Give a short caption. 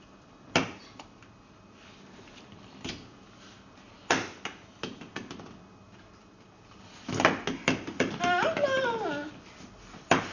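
Hollow plastic play balls knocking and bouncing on a wooden floor and against the play tent, in scattered sharp clacks.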